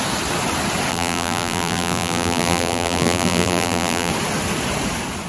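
Small ocean waves breaking and washing up a sandy beach: a steady surf hiss that swells louder about two and a half seconds in as a wave runs up the shore, then drops away near the end.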